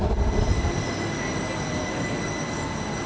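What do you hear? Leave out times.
Rhaetian Railway electric train running on metre-gauge track, heard from inside the carriage: a steady rumble of wheels on rail with squealing through curves.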